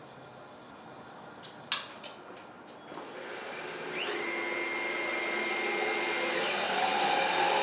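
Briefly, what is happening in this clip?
Denford Orac CNC lathe: two sharp clicks.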